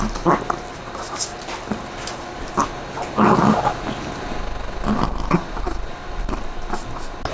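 Chihuahuas giving short growls and whines over a dried calf neck bone, amid clicks of chewing. The loudest sound is one growl about three and a half seconds in, and a low rumble holds for a few seconds after it.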